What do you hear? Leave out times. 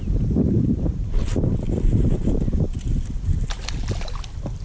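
Wind rumbling on an action-camera microphone over water sloshing around a fishing kayak.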